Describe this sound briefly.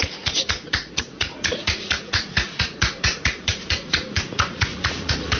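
Rapid percussive tapping of an Indian head massage.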